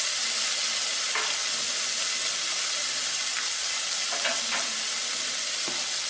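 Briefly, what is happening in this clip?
Chopped vegetables frying in oil and sauce in a clay pot: a steady sizzle with a few small pops.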